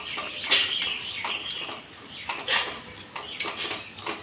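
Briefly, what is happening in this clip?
Wooden spatula stirring and scraping marinated chicken and onion masala around a cooking pot, in uneven scraping strokes.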